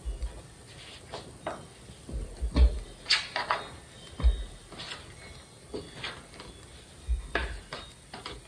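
Scattered soft taps and knocks: diced butter cubes dropped by hand into a plastic food processor bowl of flour, and a flexible cutting mat handled on the countertop, with a few louder thuds among them.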